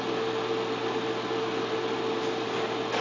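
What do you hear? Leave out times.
Projector's cooling fan running.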